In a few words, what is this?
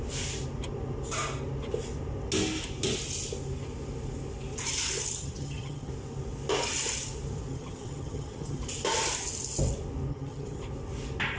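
kitchen utensils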